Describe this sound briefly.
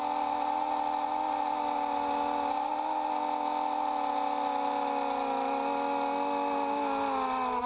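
Drone's electric motors and propellers whining steadily in flight, picked up by the camera on board, a hum of several tones that shift slightly in pitch.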